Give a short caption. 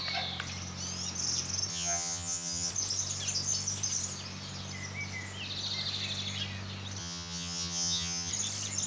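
Birds chirping and singing throughout, over a steady low hum.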